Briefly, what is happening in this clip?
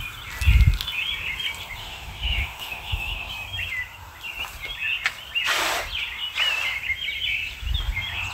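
Oil sizzling in a frying pan as chopped green onions cook.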